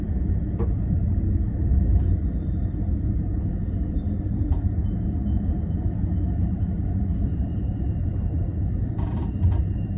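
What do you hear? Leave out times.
Low, steady rumble of a Nightjet sleeper train rolling slowly into a station, heard from inside the compartment.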